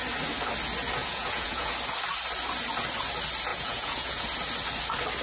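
Steady hiss of chicken stock in a hot butter-and-flour roux in a frying pan, as the stock is added to start the sauce.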